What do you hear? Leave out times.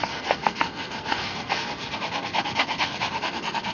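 Brown coloured pencil shading on paper: quick, repeated back-and-forth strokes of the lead rubbing the paper, a rapid dry scratching.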